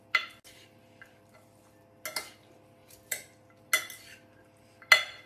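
Metal spoon clinking against a ceramic dish while chopped salad is tossed and mixed: five sharp clinks at uneven intervals, the last, about five seconds in, the loudest.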